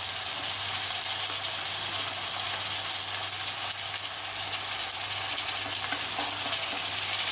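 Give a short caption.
Goat meat sizzling steadily in hot ghee and browned onions in a stainless-steel pressure cooker.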